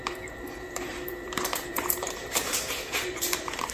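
Close-up chewing of a mouthful of chili and Fritos corn chips: irregular small crunches and clicks.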